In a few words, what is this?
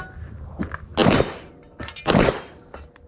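gunshot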